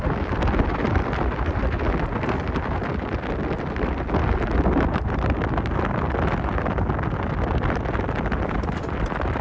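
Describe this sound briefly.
Strong wind buffeting the microphone: a continuous loud rush and rumble, heaviest in the low end.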